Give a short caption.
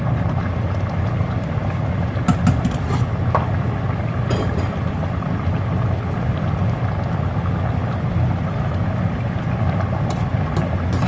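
Stew simmering steadily in a stainless steel pot on the stove.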